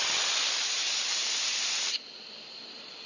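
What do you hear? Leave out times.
Compressed air hissing through a pneumatic oil extractor on a drum while it draws liquid up through a hose.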